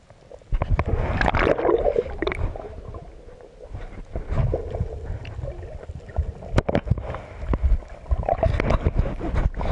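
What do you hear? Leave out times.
Water sloshing and gurgling around a camera held at and below the sea surface, coming in irregular surges with muffled low rumbles and sharp clicks.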